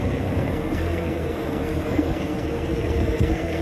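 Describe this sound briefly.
A small tour boat's engine running slowly with a steady hum.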